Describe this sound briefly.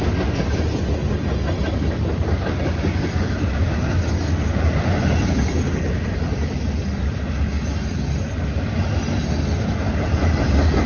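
Freight train cars, gondolas and tank cars, rolling past: a steady rumble with the rhythmic clickety-clack of wheels over rail joints.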